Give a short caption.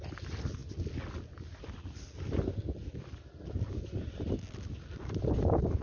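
Footsteps on loose sandy, gravelly ground, irregular soft thuds.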